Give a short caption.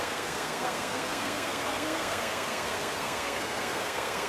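Steady rush of a small river cascading over boulders in a rocky gorge.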